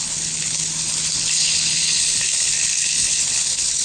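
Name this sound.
frying burgers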